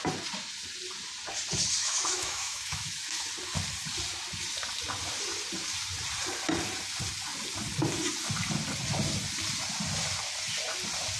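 Sliced mushrooms and chopped spring onion frying in olive oil in a non-stick pan: a soft, steady sizzle. A few sharp knocks from stirring come through it, the loudest about halfway through.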